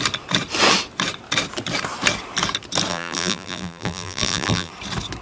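Irregular metal clicks and scraping from a screw-type brake caliper piston compressor being cranked by hand, pressing the caliper piston back into its bore. There is a louder rasp about a second in and a sharp clatter of clicks about four and a half seconds in.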